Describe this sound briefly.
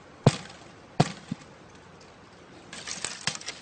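A hand tool chopping into soil and roots at the base of a small tree.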